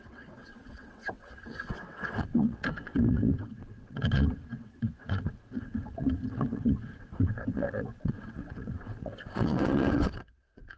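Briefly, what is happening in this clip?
Camera handling noise aboard a running boat: irregular knocks and rubbing over a steady motor hum and water.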